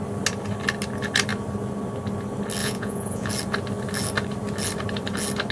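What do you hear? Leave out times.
Ratchet wrench clicking in runs of quick strokes as it cranks the forcing bolt of a pulley puller to draw the pulley off a power steering pump shaft, over a steady hum.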